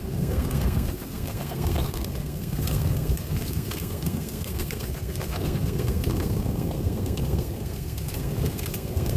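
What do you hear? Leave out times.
A flock of feral pigeons cooing continuously while they feed, with many short taps and clicks of beaks pecking at rice on concrete and wings flapping.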